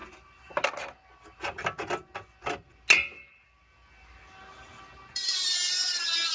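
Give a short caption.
Body-shop air tools on sheet steel.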